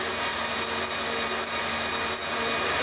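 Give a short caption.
Large CNC vertical lathe turning the inside of a big metal ring: the tool scrapes steadily through the metal over the hum of the machine.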